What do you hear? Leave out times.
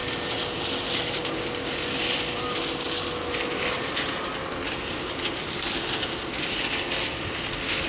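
Tractor-mounted flail hedge cutter working a hedge.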